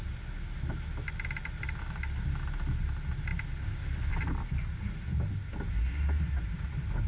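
Low, uneven rumble of an off-road vehicle's engine running slowly at a creek crossing, heard through a hood-mounted camera with wind buffeting the microphone, and a few scattered clicks.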